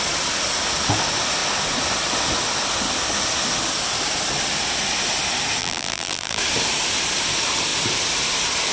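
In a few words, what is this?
rushing water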